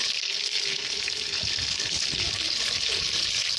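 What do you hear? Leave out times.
Marinated chicken pieces deep-frying in hot oil: a steady sizzle with fine crackling throughout.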